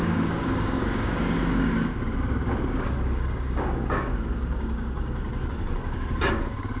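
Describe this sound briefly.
Royal Enfield Himalayan's 411 cc single-cylinder engine running and riding off a ferry's car deck, its pitch rising and falling with the throttle.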